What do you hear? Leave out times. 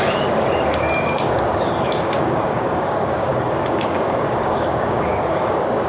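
Outdoor nature recording: a steady hiss of background noise with irregular sharp taps from a coppersmith barbet pecking at a dead tree trunk, digging out a nest hole. Faint high bird chirps come and go over it.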